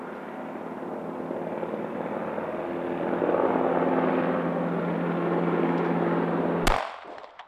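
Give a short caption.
A steady engine drone that slowly grows louder.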